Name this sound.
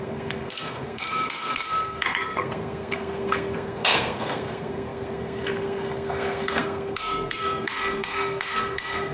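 hammer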